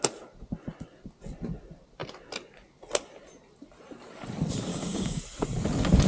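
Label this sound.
mountain bike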